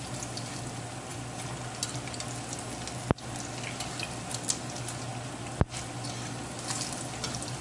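Battered banana pieces deep-frying in hot oil in a wok: a steady sizzle scattered with small crackles and pops while metal tongs turn them over. Two sharp clicks stand out, about a third and two-thirds of the way through.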